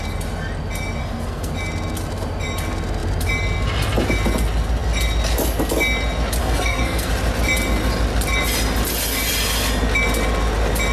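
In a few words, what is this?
diesel locomotive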